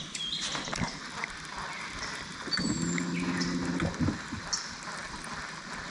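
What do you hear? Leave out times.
Fishing tackle being handled during a cast: two sharp clicks and a swish, with faint bird chirps.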